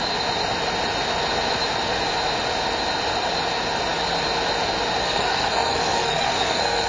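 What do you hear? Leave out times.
Bosch 12V cordless angle grinder running.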